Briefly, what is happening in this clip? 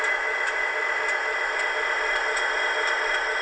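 Dapol OO gauge Class 59 model locomotive's sound decoder playing a steady diesel engine sound through its tiny onboard speaker, thin and without bass, as the model moves slowly. Faint regular ticks run through it.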